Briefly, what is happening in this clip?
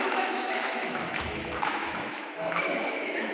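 Table tennis balls clicking off rackets and table tops in quick, irregular rallies, with strikes overlapping from more than one table.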